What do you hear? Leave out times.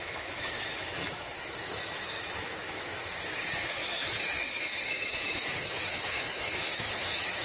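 High-pitched buzzing chorus of forest insects, cicada-like.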